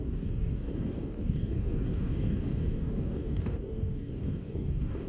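Wind buffeting a helmet-mounted GoPro's microphone and tyre rumble as a Radon Jab full-suspension mountain bike rolls fast down a dirt trail, with a couple of sharp knocks from the bike over rough ground.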